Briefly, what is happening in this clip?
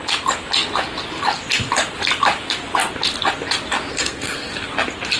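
A person chewing and crunching pani puri (golgappa), the crisp fried hollow shells breaking up into many quick crackles in the mouth.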